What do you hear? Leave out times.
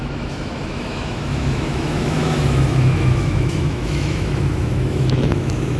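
Panasonic CS-S10HKP inverter split air conditioner indoor unit running with a steady low rumble, noisy because its blower is stuck.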